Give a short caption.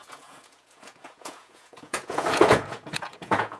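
Cardboard shipping box being torn open by hand.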